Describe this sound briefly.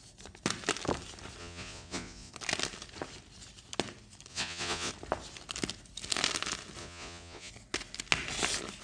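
Soft blocks of gym chalk crunching and crumbling as fingers squeeze and break them apart. The sound is an irregular run of dry crackles and short crunches, some sharper and louder than others.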